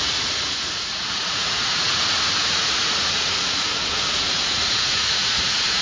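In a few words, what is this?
steam locomotive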